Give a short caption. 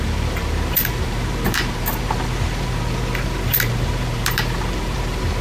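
Nagant revolver being loaded by hand.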